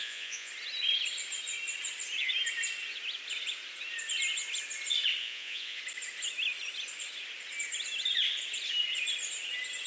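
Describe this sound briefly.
Many birds chirping and singing at once, a dense chorus of short calls with a rapid high trill repeating throughout.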